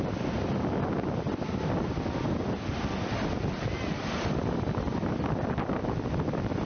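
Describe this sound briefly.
FlowRider surf simulator's pumped sheet of water rushing up the ride surface in a loud, steady rush of white water, with wind buffeting the microphone.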